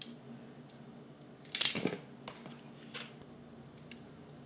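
Metal kitchen utensils clinking: a spoon handled at a tin of baking powder, with one louder clatter about two seconds in and a few light ticks after it.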